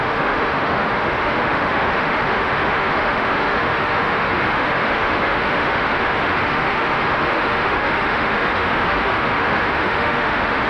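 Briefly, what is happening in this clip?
Loud, steady rush of airflow and motor noise on the onboard camera of an FPV aircraft in flight, with a faint steady whine.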